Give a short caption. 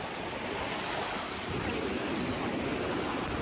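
Small sea waves breaking and washing up over the sand in shallow water, a steady surf wash that grows slowly louder. Wind buffets the microphone in low gusts at times.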